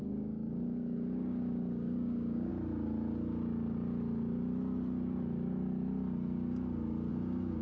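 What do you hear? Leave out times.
Can-Am Renegade X mr ATV's V-twin engine running under throttle, heard close up from the machine itself, as it rides over rutted, muddy ground.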